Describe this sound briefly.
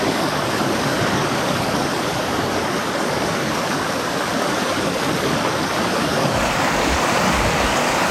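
Fast-flowing river water rushing steadily.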